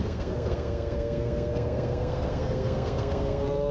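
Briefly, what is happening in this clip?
Rusi Sigma 250 motorcycle engine running on the road.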